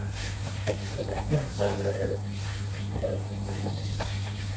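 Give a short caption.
Hen clucking now and then in short, scattered calls.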